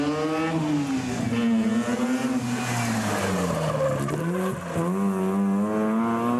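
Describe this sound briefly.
Mazda RX3 rotary engine revving hard on a sprint run.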